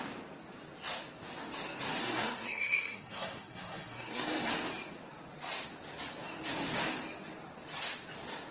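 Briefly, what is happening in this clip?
Pipe bending machine working a metal tube round its die.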